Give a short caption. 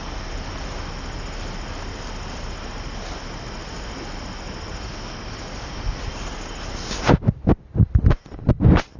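Steady high-pitched trilling of evening insects.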